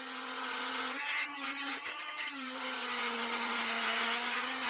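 Cordless handheld rotary tool running at speed as its bit cuts into the joint between a statue's cape and body. Its pitch shifts between about one and three seconds in as the bit bears on the work.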